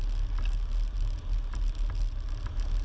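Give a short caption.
Off-road vehicle engine running steadily as it rides a rough dirt trail, under a heavy low rumble.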